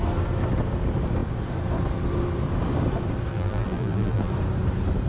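Motorboat running at speed across choppy water: steady engine drone under hull and spray noise, with wind buffeting the microphone. It starts abruptly just after a brief cut-out.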